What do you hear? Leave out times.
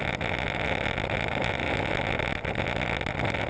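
Skateboard wheels rolling on asphalt, with wind buffeting an action camera mounted on the board: a loud, steady rushing noise with no letup.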